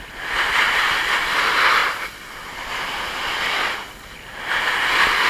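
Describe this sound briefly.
Snowboard sliding on snow in a series of turns.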